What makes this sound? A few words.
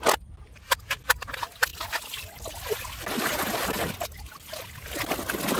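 water splashing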